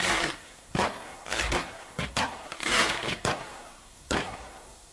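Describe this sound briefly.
Lesli Fireworks 'Texas Tornado' multi-shot consumer firework cake firing its tubes in quick succession.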